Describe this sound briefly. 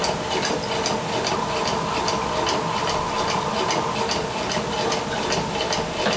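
Quarter-scale Rider-Ericsson hot air pumping engine running slowly.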